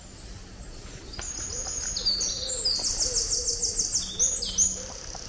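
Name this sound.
songbird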